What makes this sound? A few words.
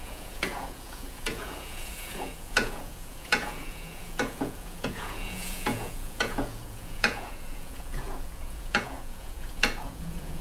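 stir-frying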